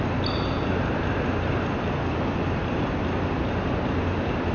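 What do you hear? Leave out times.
Steady background hiss of a large, high-ceilinged hall.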